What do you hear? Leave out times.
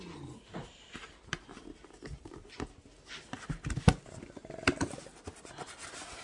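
A cardboard tablet box being opened and handled by hand: irregular scraping, sliding and tapping of cardboard, with scattered sharp clicks.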